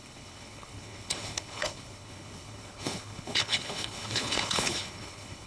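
Scattered soft clicks and rustling close to the microphone in a quiet room, a couple around one and a half seconds in and a dense cluster about three and a half to four and a half seconds in.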